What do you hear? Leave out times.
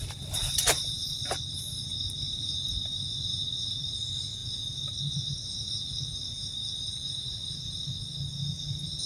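Night chorus of crickets and other insects: several steady high-pitched trills layered together.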